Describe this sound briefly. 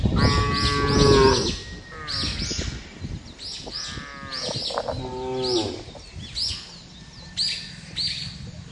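Cattle mooing several times.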